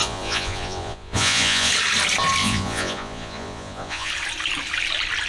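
Water splashing in a cast iron wok as it is washed by hand with hot water. After a break about a second in, a louder rush of water comes, with one sharp clink, then a softer steady pour.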